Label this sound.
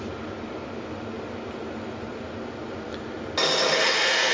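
bandsaw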